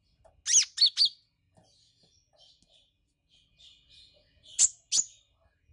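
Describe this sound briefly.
Purple-throated sunbird calling.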